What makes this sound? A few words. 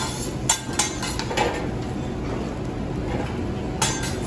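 spatula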